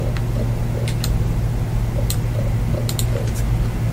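Scattered sharp clicks of a computer keyboard and mouse, some in quick pairs, as an entry is typed into a spreadsheet, over a steady low electrical hum.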